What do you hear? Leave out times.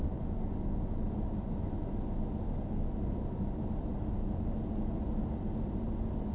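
A car driving at a steady pace: an even, low rumble of engine and tyre noise that holds steady throughout.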